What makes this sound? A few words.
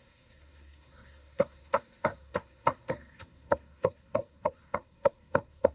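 knocking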